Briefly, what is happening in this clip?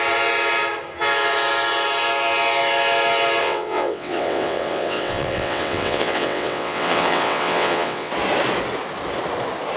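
Amtrak F40PH diesel locomotives' K5LA multi-chime air horn blowing two long blasts after a short break.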